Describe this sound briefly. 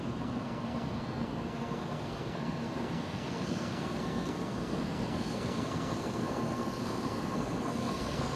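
N700 series Shinkansen train at the platform with a steady electrical hum.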